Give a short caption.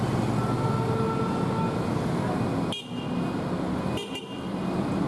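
Street traffic of scooters, motorcycles and cars running past.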